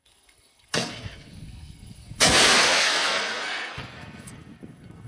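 Two loud explosions about a second and a half apart. The second is the louder and fades out in a long rumble.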